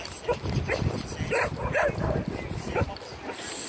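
An animal giving a series of about six short, sharp barks or calls, the two loudest in the middle.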